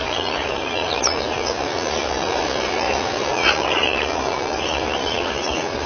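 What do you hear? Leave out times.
Steady rushing background noise of the bush, with birds chirping briefly now and then.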